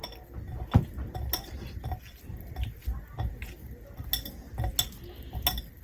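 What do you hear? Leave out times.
Spoon stirring paneer cubes through a thick yogurt-and-spice marinade in a bowl, with irregular clinks and scrapes of the spoon against the bowl.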